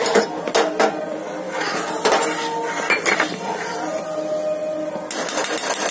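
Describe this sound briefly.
A spatula scraping and knocking against a pan while stirring thick sooji halwa.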